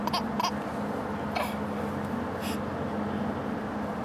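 A baby's laugh trailing off in a few short bursts in the first second, with one more short vocal burst about one and a half seconds in. Underneath runs the steady road and engine drone of a moving car's cabin.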